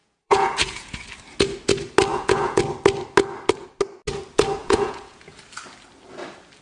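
Wooden pestle pounding garlic and dried red chillies in a clay mortar: a run of sharp knocks, about three a second, each with a short ring from the mortar, growing lighter in the last few seconds.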